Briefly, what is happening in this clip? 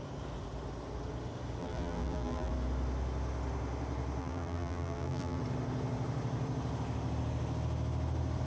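Heavy truck's diesel engine and road noise heard from inside the cab while driving. The engine note is steady with a faint high whine that slowly climbs.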